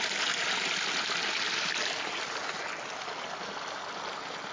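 Shallow creek water trickling and splashing over a low concrete drop-off into a rocky pool, a steady rush that grows gradually fainter.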